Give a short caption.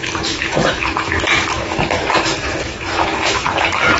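Small dog eating dry food from a porcelain plate.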